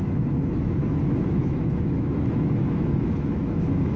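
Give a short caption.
Steady, deep cabin roar of a Boeing 737-800's CFM56-7B engines and the airflow over the airframe, heard from a seat over the wing on approach with flaps extended, with a faint steady hum on top.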